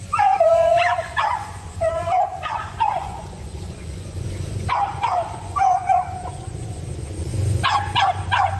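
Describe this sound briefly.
Hunting dogs, beagles and village dogs, baying and yelping in repeated bouts of high, drawn-out cries with short pauses between them: the cry hounds give while working a scent during a mongoose hunt.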